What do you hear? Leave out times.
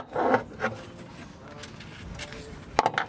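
Hands fitting a racing harness: nylon webbing rubbing and sliding, with metal buckles and mounting hardware clicking, clinking and scraping irregularly against the car's bodywork.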